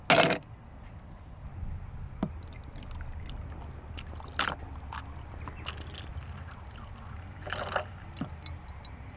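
Freshly brewed coffee poured in a thin stream over ice in a clear cup, trickling steadily. The ice clicks and cracks now and then, with one sharp, loud clink just after the start.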